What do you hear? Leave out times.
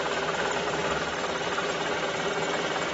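A computerized longarm quilting machine runs steadily as it stitches a circle.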